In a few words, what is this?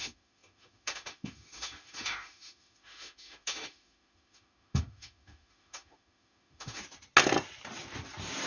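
knife cutting leather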